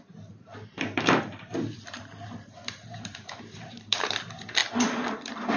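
Small clear plastic zip bag being handled: scattered clicks and taps at first, then continuous crinkling from about three and a half seconds in.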